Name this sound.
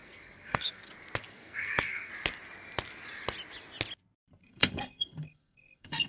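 cricket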